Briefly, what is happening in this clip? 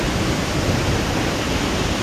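Waterfall about 30 m high falling into its plunge pool: a steady, even rush of falling water.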